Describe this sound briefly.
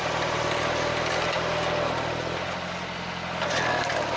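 Tractor diesel engine running steadily under load while pulling a reversible mouldboard plough through dry soil.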